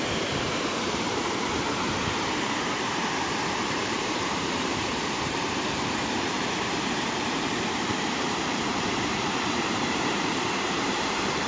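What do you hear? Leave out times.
River water rushing steadily over a low weir, a continuous even roar.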